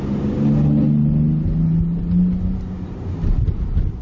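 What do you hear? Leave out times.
Low road and tyre rumble inside a Tesla's cabin at slow town speed.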